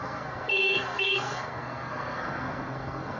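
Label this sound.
vehicle horn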